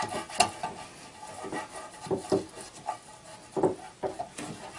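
Silicone pastry brush greasing the inside of a metal loaf pan with oil: irregular soft taps and brushing scrapes against the tin.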